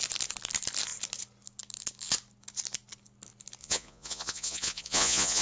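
Foil wrapper of a hockey card pack being torn open and crinkled by hand, a dense crackling with a louder rip near the end.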